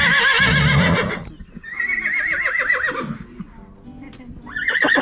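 Horses whinnying: a long, loud, quavering whinny, then a weaker one about two seconds in, and another starting near the end.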